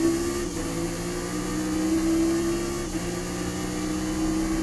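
Chevrolet Nova race car's V8 engine at full throttle, heard from inside the cockpit as the car accelerates hard, with two upshifts, about a second in and about three seconds in.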